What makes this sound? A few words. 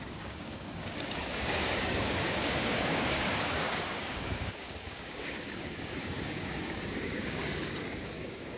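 sea waves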